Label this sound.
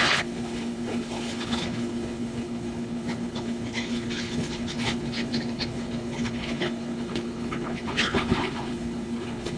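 mask packaging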